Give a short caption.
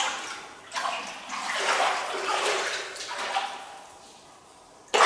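Shallow water splashing and sloshing as hands reach in to scoop up mussels and feet wade, in irregular bursts.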